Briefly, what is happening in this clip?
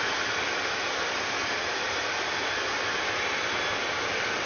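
Handheld hair dryer blowing on hair: a constant rush of air with a high whine that fades and comes back several times.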